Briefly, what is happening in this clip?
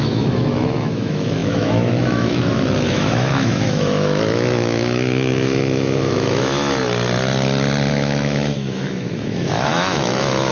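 Small 110cc four-stroke mini dirt bike engines revving on a motocross track, pitch climbing and dropping again and again as the riders shift and back off.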